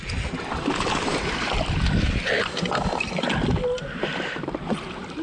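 A hooked bass being fought beside a fishing boat: splashing with a run of irregular knocks and clicks.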